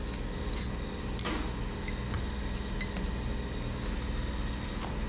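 Steady low rumble of an engine idling in the background, with a few light clicks of metal parts being handled.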